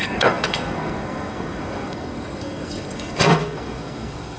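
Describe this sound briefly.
Kitchen handling: plastic packaging crinkling and sharp clicks as tempeh is unwrapped into a ceramic bowl.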